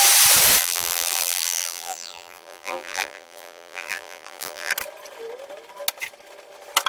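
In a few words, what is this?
masking tape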